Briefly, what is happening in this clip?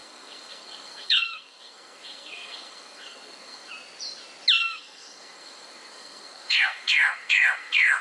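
Male magnificent bird-of-paradise calling: two single sharp notes.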